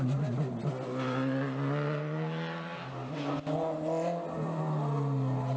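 Open-wheel single-seater race car engines at full throttle through a bend. The engine pitch climbs as the car accelerates, breaks sharply at a gear change about three and a half seconds in, then climbs again as the next car comes through.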